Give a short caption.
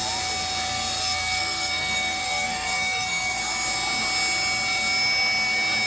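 Electric guitar feedback and distorted amplifier drone from a live metal band on stage: several long held tones over a rough, noisy wash, loud and steady.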